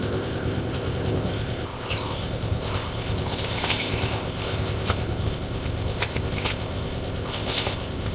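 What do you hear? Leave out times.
A night insect chirping steadily, a high-pitched trill pulsing fast and evenly.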